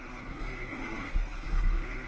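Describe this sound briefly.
Dirt bike engine heard from on board, repeatedly revving up and dropping back as the rider works the throttle and gears over the track, with wind buffeting the microphone.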